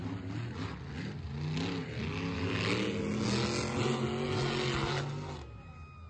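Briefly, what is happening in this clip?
Monster truck engine revving hard under racing throttle, rising and falling in pitch.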